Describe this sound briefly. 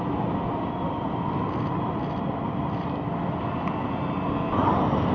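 Many Harley-Davidson V-twin motorcycles rumbling past together in a slow parade.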